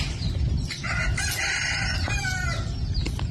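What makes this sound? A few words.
rooster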